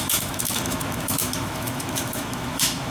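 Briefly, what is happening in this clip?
Irregular sharp clicks and clinks of small hard objects being handled.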